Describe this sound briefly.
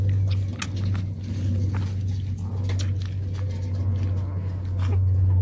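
Newborn puppies suckling milk from a small nursing bottle.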